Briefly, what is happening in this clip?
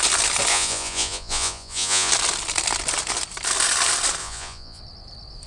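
Seasoning shaken from a shaker onto elk meat on an aluminium-foil-lined pan.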